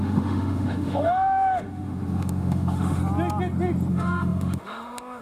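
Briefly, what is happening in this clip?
Players and spectators shouting across an outdoor soccer field, short calls that are too distant to make out.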